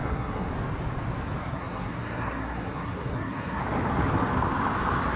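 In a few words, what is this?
car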